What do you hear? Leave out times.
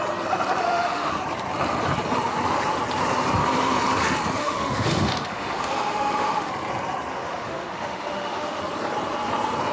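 Electric dirt bike's motor whining, its pitch rising and falling as the speed changes, over wind and tyre noise.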